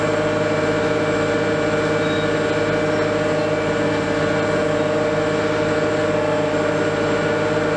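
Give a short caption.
Liebherr LTM 1750-9.1 mobile crane's diesel running at a steady speed: an even drone with several steady whining tones over it, unchanging throughout.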